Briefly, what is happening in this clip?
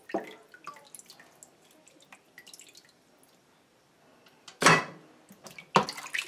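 Water splashing and dripping in a plastic bowl in a steel sink as whole fish are washed by hand, in irregular splashes with quiet spells between.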